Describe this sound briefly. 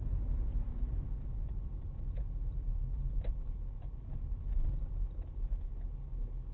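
Steady low rumble of a car driving, heard from inside the cabin.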